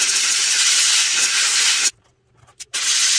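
Master airbrush spraying paint with a loud hiss in two main bursts: one about two and a half seconds long, then a short puff, then a second burst of under a second near the end.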